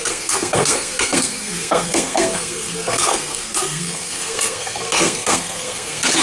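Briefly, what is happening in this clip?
A spoon stirring chicken and onions in a metal pot.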